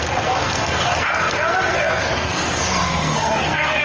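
Pulling truck's supercharged engine idling with a steady low drone while hooked to the sled, under a background of voices.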